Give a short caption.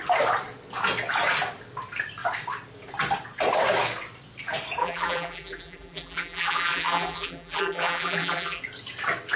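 Bathwater in a full tub sloshing and splashing in irregular bursts as a cat paddles in it, held by a person's hands.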